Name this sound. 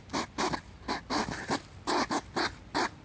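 hedgehog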